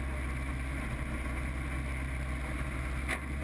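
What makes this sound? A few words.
car engine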